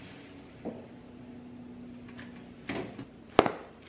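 Kitchen refrigerator door being opened and things being handled, with a faint steady hum through the middle and one sharp knock near the end, the loudest sound.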